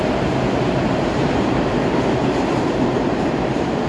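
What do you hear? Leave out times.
New York subway trains rumbling through the station.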